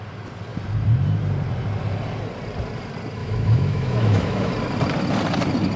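Mitsubishi Pajero Sport engine revving up and dropping back twice as the SUV pushes through deep snow, with the noise of tyres churning snow growing louder as it comes close in the second half.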